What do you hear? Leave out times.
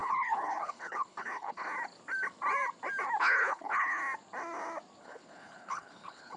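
Several young puppies whining and yelping, a rapid run of short high-pitched cries that overlap one another.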